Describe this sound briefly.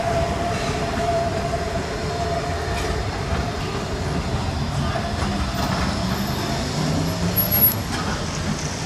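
City trams running past on street track.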